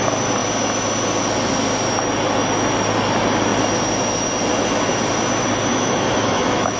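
Steady in-cabin noise of a Bristell light aircraft in flight: its propeller engine running evenly under the rush of airflow, with a thin, steady high tone on top.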